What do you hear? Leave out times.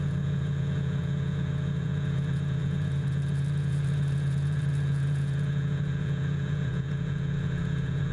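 Laser LTV performance boat's engine running steadily at speed, its drone holding an even pitch throughout.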